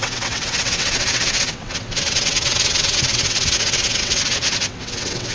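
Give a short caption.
Sandpaper rubbed by hand, palm flat with no block, over body filler that has not fully set and gums the paper.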